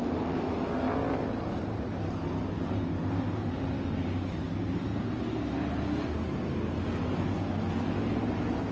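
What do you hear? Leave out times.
A field of BriSCA F1 stock cars racing, their V8 engines running hard together in a continuous loud drone, the pitches of different cars rising and falling as they accelerate and lift off.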